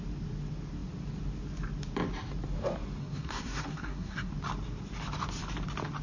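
Hands handling a smartphone's cardboard retail box: a sharp tap about two seconds in, then light scraping and rubbing of the cardboard.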